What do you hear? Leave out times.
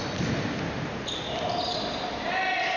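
Basketball game sounds echoing in a large sports hall: the ball bouncing on the wooden court, short high squeaks of sneakers, and players calling out.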